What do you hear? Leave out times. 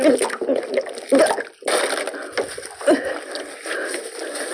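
Wet squelching and rubbing of a large raw octopus being gripped and scrubbed with coarse salt by gloved hands.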